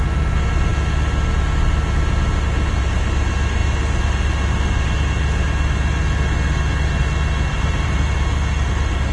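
Heavy boom wrecker's diesel engine running steadily: a low, even drone with faint steady whining tones above it.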